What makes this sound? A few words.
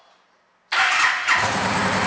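motorcycle engine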